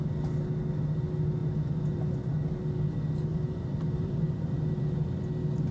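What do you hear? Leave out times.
Loud, steady jet engine and airflow noise inside the cabin of an Airbus A320, with a low drone and a steady hum above it.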